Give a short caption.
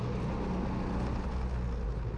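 Sodikart RT8 rental go-kart's four-stroke petrol engine, heard close up from a camera mounted on the kart, revving up and dropping back again and again as the kart laps the track.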